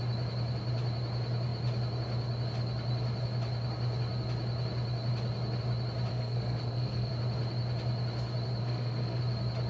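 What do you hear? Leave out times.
1957 Blackstone 350 automatic washer running steadily with its stainless basket spinning: a steady low hum with a faint high whine above it.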